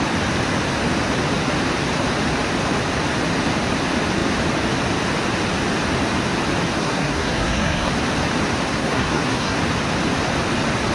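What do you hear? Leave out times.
Steady rush of Brooks Falls: the river pouring over the falls' lip and churning into whitewater, an even, unbroken roar of water.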